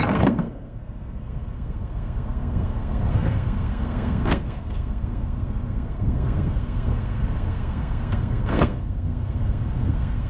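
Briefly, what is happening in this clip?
Ratchet straps and rolled tarps being handled and set down on a flatbed trailer deck: three sharp knocks and clanks.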